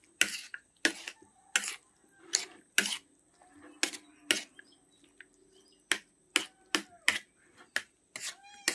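Metal spoon clinking and scraping against a plate while mixing sliced sponge gourd: a string of sharp, irregular clicks, one or two a second.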